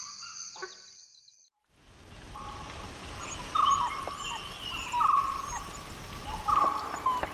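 Crickets trilling, fading away about one and a half seconds in. After a short gap, an outdoor ambience follows in which a short call repeats about every second and a half over faint high chirps.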